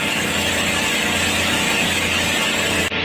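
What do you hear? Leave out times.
Steady whir and hiss of dental cleaning equipment, the scaler handpiece and suction, running over a low steady hum during a teeth cleaning.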